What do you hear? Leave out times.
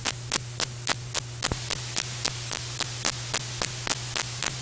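Steady electrical hum and static from the blank, unrecorded end of an old videotape.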